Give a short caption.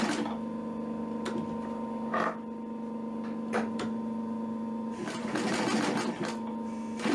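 Pfaff 335 cylinder-bed industrial sewing machine binding leather with tape. Its motor hums steadily while the machine sews a few short bursts of stitches.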